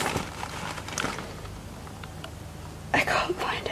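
Rustling of a plastic mailer bag and paper delivery note being handled, fading after about a second and a half, followed by a few faint ticks. A soft voice comes in about three seconds in.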